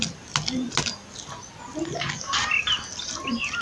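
Metal spoon clicking against a ceramic bowl while stirring thick grain porridge: three sharp clicks in the first second, then quieter faint sounds.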